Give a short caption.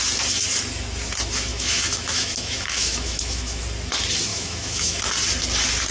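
Fingers crushing a crunchy reformed block of baking soda: dense, irregular crunching and crackling with sharp snaps here and there as the block breaks apart into powder.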